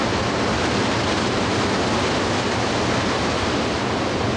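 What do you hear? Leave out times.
Ocean surf washing.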